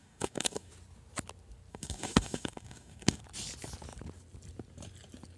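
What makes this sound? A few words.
rustling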